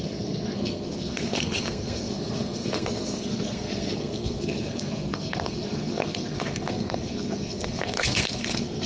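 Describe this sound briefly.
Fingers squishing and pulling gooey slime in plastic Easter egg halves, giving scattered sticky clicks and crackles.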